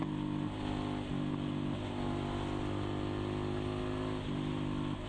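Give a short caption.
Sport motorcycle's engine running while riding at road speed, heard from the rider's position.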